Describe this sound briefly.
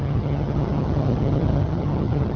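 Surf breaking and washing up a sandy beach, a steady rush of waves.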